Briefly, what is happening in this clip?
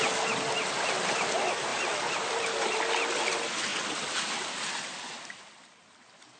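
Small waves washing up on a sandy beach.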